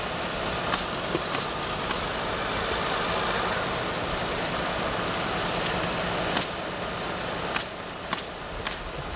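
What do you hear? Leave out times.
Front-end loader tractor's engine running steadily.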